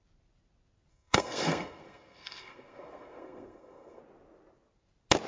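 Two single rifle shots from a 5.56 mm ArmaLite AR-15 (SPR Mod 1), about four seconds apart, the second near the end. Each shot has a long tail, and a fainter second report arrives about a second after it.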